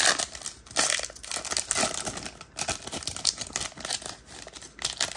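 Plastic wrapping on a baseball-card blaster box or pack crinkling and tearing in irregular crackles as it is ripped open by hand.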